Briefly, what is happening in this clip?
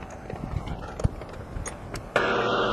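Milling machine at work.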